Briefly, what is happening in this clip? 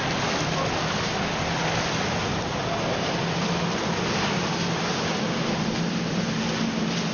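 Quad Mercury 400 outboard engines on a Freeman 42 catamaran running at speed: a steady low engine drone over the rush of water and spray off the hulls.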